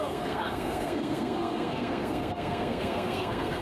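Subway train running, heard from inside the car: a steady loud rumble with a constant high whine, with children's voices over it.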